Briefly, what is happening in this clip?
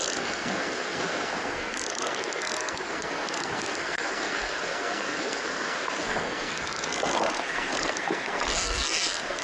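Shallow, gravel-bed river running over a riffle: a steady rush of flowing water.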